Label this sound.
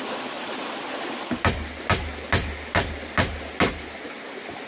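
knocking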